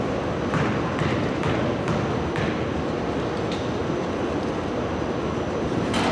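Basketball gym ambience during a game: a steady hubbub of the hall, with scattered sharp knocks through it.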